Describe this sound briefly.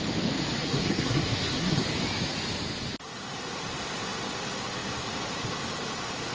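Waterfall: water rushing steadily down a rock chute and splashing into a plunge pool.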